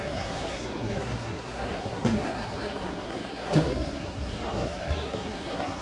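Electric 1/10-scale RC stock buggies racing on an indoor track: high motor whines rise and fall as the cars accelerate and brake, with two sharp knocks about two and three and a half seconds in. The hall is reverberant.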